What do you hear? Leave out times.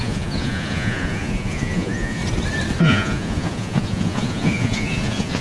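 Small birds chirping here and there.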